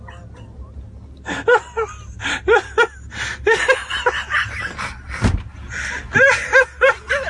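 Several rounds of high-pitched laughter in short repeated pulses, starting about a second in, with a single thump about five seconds in.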